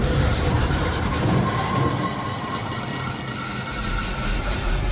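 Fire burning steadily in an overturned car after its fuel cans have exploded: a dense, continuous rush of noise with a low rumble that eases off for a couple of seconds in the middle.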